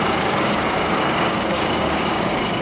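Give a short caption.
Line-boring machine running: the boring bar turns and its cutter bores out the camshaft bearing bore of a Mitsubishi Galant 2.0 cylinder head, a steady, fast mechanical rattle.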